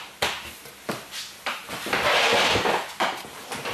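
Handling noise: a few light knocks and a scraping rub of objects being moved about on a work surface.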